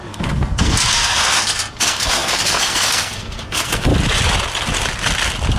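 Strong gusty wind blowing over the microphone: a low buffeting rumble under a rushing hiss, rising and falling with the gusts.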